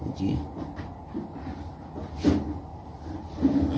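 A man's low, broken speech, with one sharp knock about halfway through.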